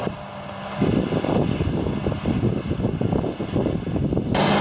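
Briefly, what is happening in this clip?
Tractor diesel engine running steadily under load as it pulls a tine cultivator through dry, crusted soil, with wind and rumble noise.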